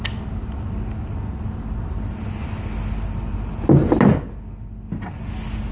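Two loud sharp clacks of Walther P22 pistol parts being handled, about a third of a second apart, with a light click shortly after, over a steady low hum.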